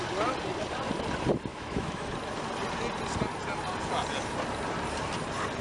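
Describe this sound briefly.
A steam road roller running close by, with indistinct voices of people around it.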